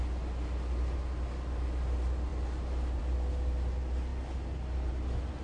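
Passenger river boat underway: its engine running with a steady low drone, over the rush of water and wind.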